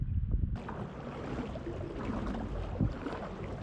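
Low wind rumble on the microphone, then, from about half a second in, water splashing and dripping around a kayak, a dense hiss with many small sharp ticks.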